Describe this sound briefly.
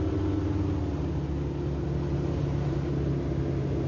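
Single-engine light aircraft's piston engine and propeller running steadily in flight, heard from inside the cockpit.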